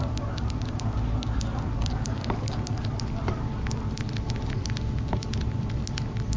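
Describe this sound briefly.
Baby Syrian hamster nibbling food crumbs in a hand.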